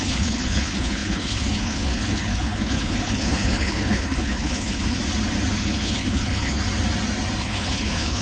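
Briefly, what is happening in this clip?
Double-stack intermodal freight train's well cars rolling past: a steady rumble of steel wheels on the rails.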